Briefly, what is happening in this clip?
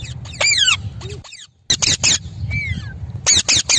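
Rose-ringed parakeets calling: runs of short, high, shrill squawks with gaps between them, and now and then a clear whistle that drops in pitch.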